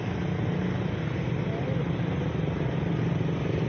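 Street traffic at a busy intersection: motorcycles, motorized tricycles and cars passing, with a steady low engine drone.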